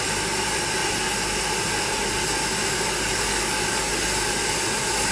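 Abt No. 5 rack steam locomotive approaching in the distance: a steady rushing hiss of steam with a faint steady hum underneath.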